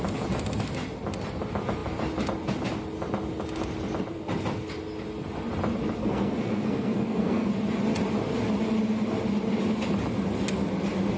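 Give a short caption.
Keio commuter train running on the Dobutsuen Line, heard from inside the carriage: a steady rumble of wheels on rail with a low hum and scattered clicks of the wheels passing over the track.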